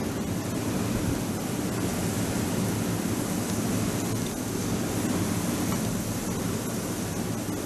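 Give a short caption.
Steady rushing wind noise on the microphone.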